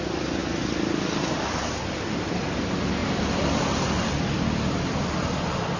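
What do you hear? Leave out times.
Road traffic.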